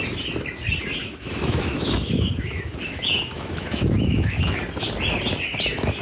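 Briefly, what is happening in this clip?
Caged red-whiskered bulbuls flapping and giving short, scattered alarm chirps as a hand reaches in among them.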